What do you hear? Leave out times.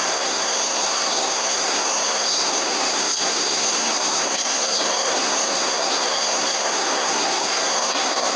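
A steady insect chorus of several high, unbroken tones over a constant background hiss, with a few short sharp chirps or clicks.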